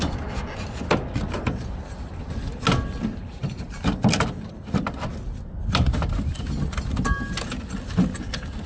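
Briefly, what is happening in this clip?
Irregular clicks, knocks and light rattling of parts being handled as a replacement fan control board is fitted back into a mini-split unit.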